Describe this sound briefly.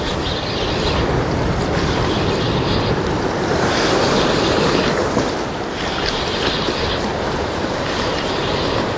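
Sea surf washing against a rocky shoreline, with wind buffeting the microphone.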